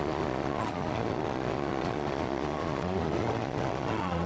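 Summit TX25 compact tractor's diesel engine running steadily under load while the front loader works a stump bucket. Its note shifts a few times, about a second in, around three seconds in and near the end.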